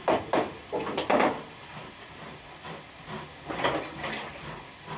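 A frying pan hissing steadily on a gas stove after water has been added, with loud scraping strokes in the first second and a half. About four seconds in come a few rasping strokes of zucchini on a box grater.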